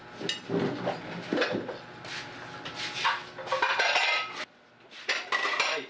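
Dishes, pots and cutlery clattering in irregular knocks and clinks as they are handled at a kitchen sink, with a brief lull a little after the middle.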